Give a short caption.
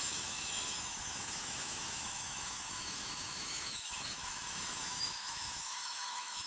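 Angle grinder with a cutting disc biting into a plastered masonry wall. A loud high whine over a dense grinding hiss, its pitch dipping briefly several times as the disc is pressed in.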